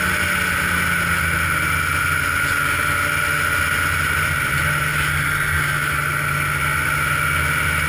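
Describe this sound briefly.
Ski-Doo touring snowmobile's engine running at trail-cruising speed.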